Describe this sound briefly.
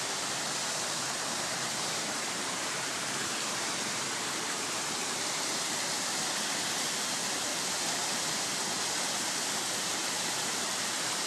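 Rushing water of a rocky mountain stream spilling over small waterfalls and cascades.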